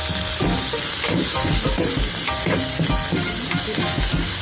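Minced shallots, garlic and ginger sizzling in hot oil as they fry golden, stirred in the pan with repeated short scraping clicks.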